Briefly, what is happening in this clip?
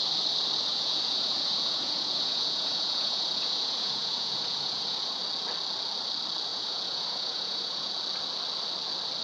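Steady outdoor background noise by a reedy pond: a constant high-pitched hiss over a softer, lower rush, with no distinct events.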